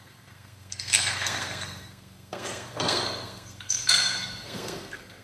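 Aluminum davit bracket parts, bolts and washers clinking and rattling as they are handled and fitted by hand, in about three bouts starting about half a second in, with a light metallic ring.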